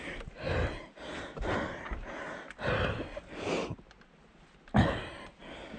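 Mountain biker breathing hard, a noisy breath roughly once a second, with a sudden louder burst about five seconds in.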